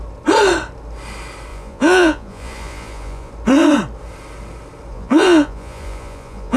Sound effects > Human sounds and actions
Various short gasps.